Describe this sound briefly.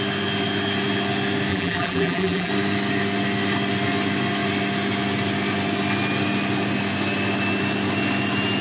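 Beko WMB81241LB 8 kg front-loading washing machine running, its drum turning with a steady hum.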